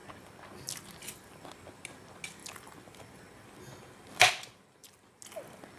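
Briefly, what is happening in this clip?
Close-miked eating sounds: chewing and slurping of chow mein noodles, with scattered sharp clicks and a few longer hissy slurps.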